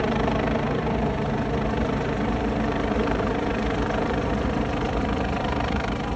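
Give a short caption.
Helicopter flying low overhead, its rotor and turbine running steadily.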